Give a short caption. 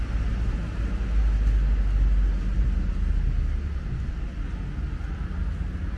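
Road traffic on a city street.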